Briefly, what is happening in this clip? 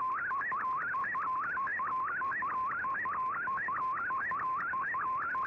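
Shortwave digital-mode picture transmission (MFSK picture) heard through a communications receiver.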